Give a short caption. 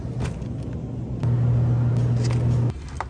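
Supermarket background.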